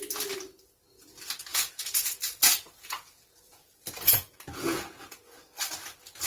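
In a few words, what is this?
scissors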